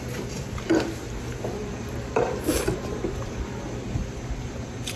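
Person eating a ripe mango straight off the peel: a few short, sharp, wet smacks of lips and mouth on the fruit, spaced out over several seconds.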